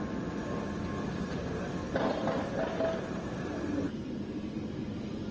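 Steam railway station ambience: a steady hiss from a standing steam locomotive that cuts off about four seconds in, with a brief clatter about two seconds in.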